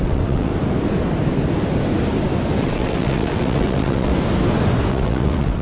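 Steady rushing noise of open-sea waves and wind, with no distinct events.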